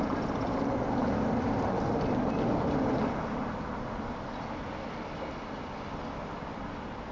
Lithuania, Kedainiai, Old Market Place
autos on stone pavement